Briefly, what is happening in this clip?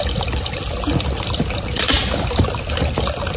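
Newly lit campfire crackling, with sharp pops scattered irregularly through it.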